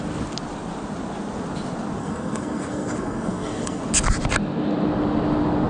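Steady outdoor background rush with a faint low hum throughout, broken about four seconds in by a quick cluster of sharp knocks.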